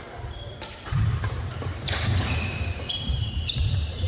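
Badminton rally play in a sports hall: repeated thudding footfalls on the court floor, sharp racket-on-shuttlecock hits, and short squeaks of trainers on the floor, all echoing in the hall.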